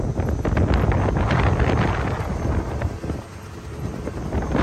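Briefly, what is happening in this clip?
Can-Am Maverick 1000 side-by-side driving over sand dunes, its V-twin engine running under wind buffeting on the microphone.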